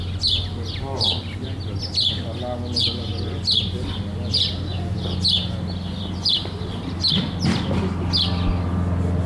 Fiorenzuola di Focara PU, Italia - Domenica pomeriggio
Seduti a riposare nel parco vicino alla chiesetta di Fiorenzuola di Focara una domenica pomeriggio. Ho usato uno Zoom H2n